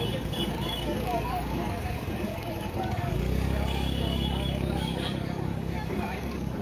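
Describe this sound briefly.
Crowd chatter, many voices at once, with motorcycles riding past through the crowd.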